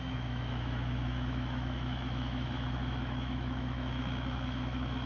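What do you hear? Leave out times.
RTR40 rotator tow truck running its hydraulics to swing the boom.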